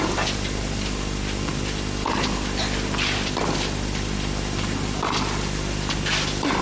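Tennis ball struck by rackets in a baseline rally on clay: five faint, sharp hits, about one every one and a half seconds, over a steady low hum.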